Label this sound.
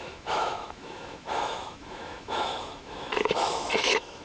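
breathing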